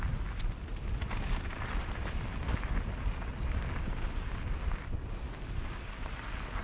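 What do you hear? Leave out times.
Mountain bike tyres rolling and crackling over a dry dirt and rock trail, with wind rumbling on the bike-mounted microphone.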